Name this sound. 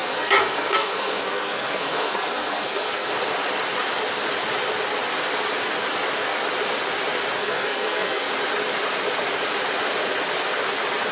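ambient noise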